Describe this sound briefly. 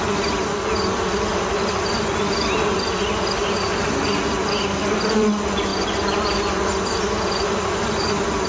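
Steady insect buzzing, like bees, with a quick, even series of high chirps over it and scattered fainter high calls.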